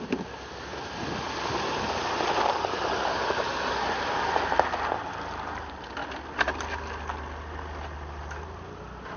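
Land Rover Discovery 4 crawling through a flooded, muddy rut: water and mud churning and splashing under the tyres over a low engine hum, with a few sharp clicks near the start.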